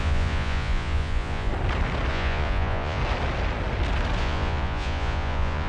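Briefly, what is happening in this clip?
Taal volcano erupting: a loud, steady, deep rumble that goes on without a break.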